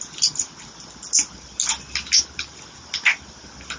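Soft, irregular crackles and small ticks of thin protective plastic film being picked at and peeled off a small doll's limbs by hand.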